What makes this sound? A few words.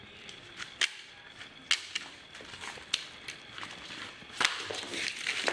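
wallet handling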